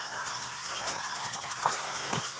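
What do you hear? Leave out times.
Steady rushing and splashing of floodwater.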